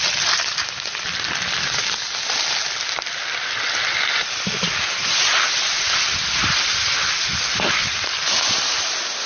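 Sliced pork belly sizzling hard in a hot iron wok as it is stir-fried, the hiss swelling and easing in waves, with a few sharp clicks along the way.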